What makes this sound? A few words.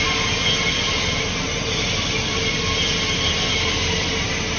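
TIG welder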